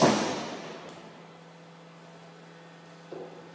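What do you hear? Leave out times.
Steady hum of an automatic L-welding machine for plastic sheet, with a few sharp knocks.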